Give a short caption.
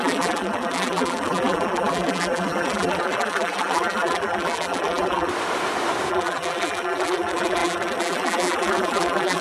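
BNSF diesel freight locomotives grow louder as they approach, their engines running with a steady drone.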